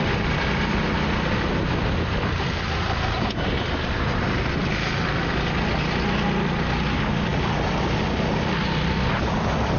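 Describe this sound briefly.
Go-kart engine running continuously under way, the level staying steady with no pauses.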